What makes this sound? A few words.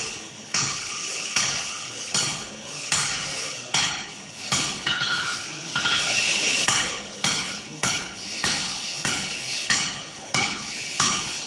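hammer on anvil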